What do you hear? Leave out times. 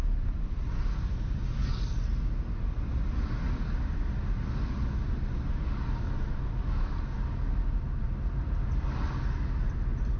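A car driving on town streets: steady engine and tyre rumble heard from inside the cabin, with brief swells of higher road noise now and then.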